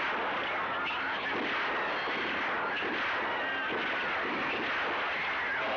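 Continuous din of gunfire with a few sharper shots standing out, overlaid by screaming and shouting voices.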